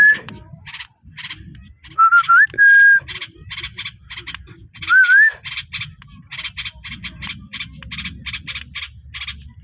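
Rose-ringed parakeet giving three clear whistles, the later ones rising in pitch, then a fast run of short scratchy chirps, about three a second.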